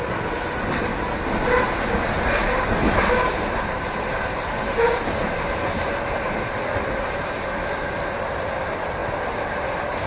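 EP2D electric train running along the track: a steady rumble with a few wheel knocks and clatter, loudest between about one and a half and four and a half seconds in.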